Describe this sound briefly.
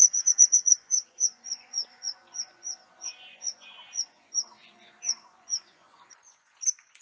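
Common kingfisher calling.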